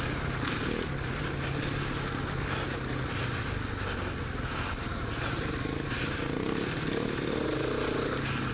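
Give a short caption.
Big single-cylinder dual-sport motorcycle engine running under way on a dirt forest road, its pitch rising and falling with the throttle.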